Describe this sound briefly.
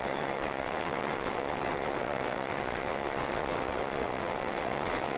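New York City Subway train running along an elevated steel viaduct: a steady rumble with faint, drawn-out squealing tones from the wheels.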